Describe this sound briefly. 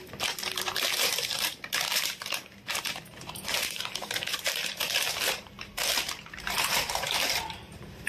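Plastic packet crinkling and rustling as lumps of jaggery are squeezed and shaken out of it into a plastic tub, with irregular crackles and soft knocks of the lumps landing.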